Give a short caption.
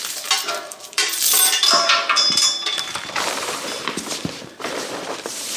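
Scraping and rubbing on a cast-iron milling machine knee, with metal clinks and clicks, as debris is cleaned off it.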